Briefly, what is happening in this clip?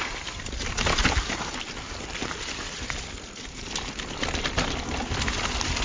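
Mountain bike descending a dirt singletrack at speed: a steady rush of knobby tyres on soil and leaves and air past the microphone, broken by frequent knocks and rattles of the bike over bumps and roots.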